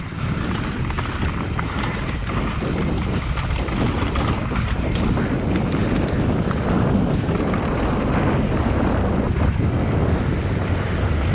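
Wind rushing over a helmet camera's microphone as a mountain bike rolls fast down a dirt trail, with the tyres running over the ground.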